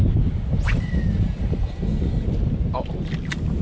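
Wind buffeting the microphone: a steady low rumble, with a few brief faint clicks over it.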